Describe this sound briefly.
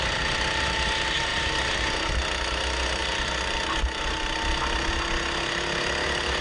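Honda 270cc single-cylinder four-stroke kart engine running hard on track, its note dipping and climbing again with the corners, heard from on board with a strong low rumble. A few sharp knocks stand out along the way.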